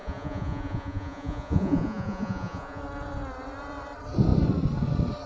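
Hexacopter's six motors and propellers humming steadily in a hover and gentle climb, their pitch shifting a little. Two louder rumbles of wind on the microphone come about two seconds in and again near the end.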